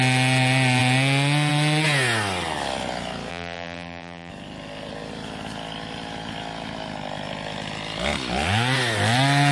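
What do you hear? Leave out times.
Gasoline chainsaw cutting through a downed log at high revs.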